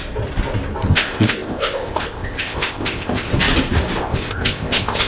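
Excited basset hound moving about on a wooden floor: irregular claw clicks and scuffles mixed with small whines, the dog eager to go out for a walk.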